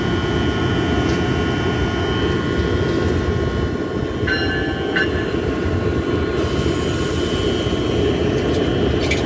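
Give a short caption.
NJ Transit push-pull passenger train of bi-level Multilevel coaches rolling past close by at the platform: a loud, steady rolling rumble of wheels on rail.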